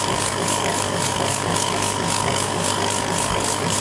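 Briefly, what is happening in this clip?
Laser engraving machine running while it raster-engraves a rubber sheet.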